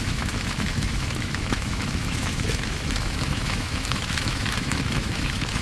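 Wood fire crackling and hissing in a camp wood stove, a steady hiss dotted with many small pops.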